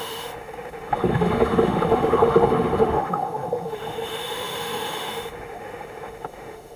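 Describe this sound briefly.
Scuba diver breathing through a regulator underwater: hissing inhalations alternating with louder bubbling exhalations, two full breaths.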